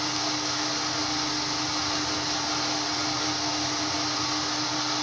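A steady, even hiss-like rushing noise with a faint steady hum beneath it.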